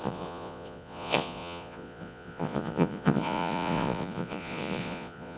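Hand-handling noises while working on wiring and small fittings: a few light clicks and taps, a quick cluster of them about two and a half seconds in, then soft rustling.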